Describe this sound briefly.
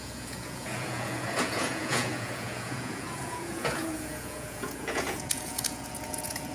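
Komatsu PC70 hydraulic excavator digging a trench.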